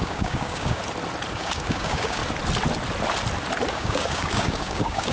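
Seawater sloshing and splashing among concrete breakwater blocks, with many small splashes over a steady wash. Wind noise on the microphone adds a low rumble.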